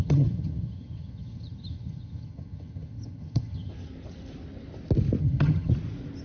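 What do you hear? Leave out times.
A football being struck, caught and landing on an artificial-turf pitch: about nine sharp, separate thuds, two pairs of them close together, over a low rumble.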